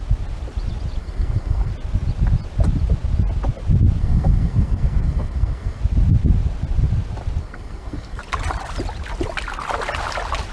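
Low, steady rumble of wind and water around a small aluminium fishing boat, with two dull knocks about three and a half and six and a half seconds in and a soft rustling near the end.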